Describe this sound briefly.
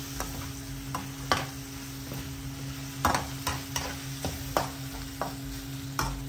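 Pork cubes sizzling in oil in a wok while a metal ladle stirs them, scraping and knocking against the pan.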